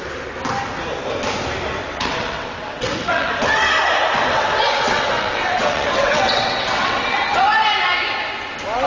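Basketball being dribbled on a hardwood gym floor, bouncing about twice a second, with shouting voices over it.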